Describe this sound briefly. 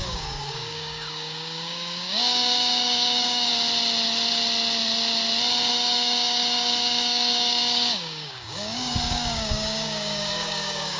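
Two quadcopter motors with propellers driving a small homemade RC airboat, whining loudly at steady speed.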